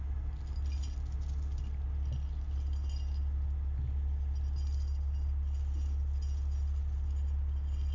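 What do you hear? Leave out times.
Heavy rotator tow truck's diesel engine running steadily, with chains clinking against metal now and then as the rigging is handled.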